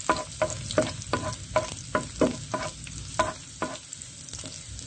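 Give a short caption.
Chopped garlic frying in hot oil in a pan with a faint sizzle, browning for garlic fried rice.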